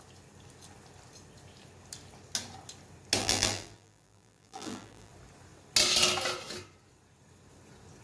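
Steel spoon clinking and scraping against a stainless steel kadai of chicken gravy, then a louder ringing metal clatter about five and a half seconds in as the steel lid is set on the pan.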